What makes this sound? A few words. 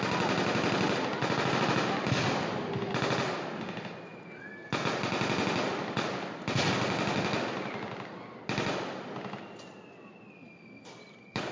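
gunfire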